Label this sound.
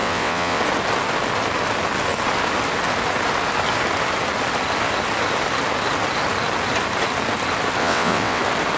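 rain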